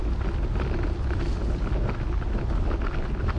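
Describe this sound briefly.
Steady low rumble of a vehicle on the move, with wind buffeting the microphone throughout.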